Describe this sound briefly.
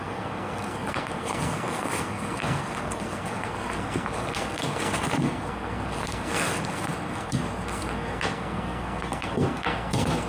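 Handling noise from unpacking a Yunteng tripod: cardboard box and black carry bag rustling and scraping.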